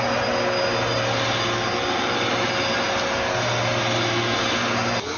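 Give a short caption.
Dyson DC01 upright vacuum cleaner switched on: its motor spins up to a steady whine and runs while the cleaner is pushed over a carpet strewn with grit.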